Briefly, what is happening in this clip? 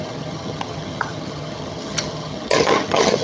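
Hands handling a white cardboard box and its inner tray: a few faint clicks.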